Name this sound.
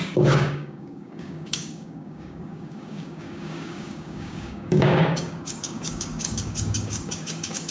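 scissors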